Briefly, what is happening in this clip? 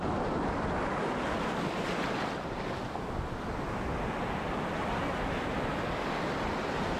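Sea surf breaking and washing up over a sandy beach.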